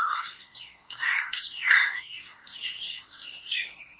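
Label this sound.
bird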